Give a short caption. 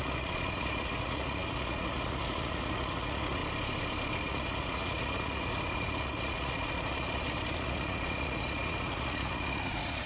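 A motor vehicle engine idling with a steady hum.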